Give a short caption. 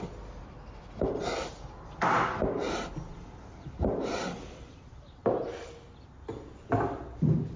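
A large cleaver chopping through a rolled-up sheet of noodle dough onto a wooden board.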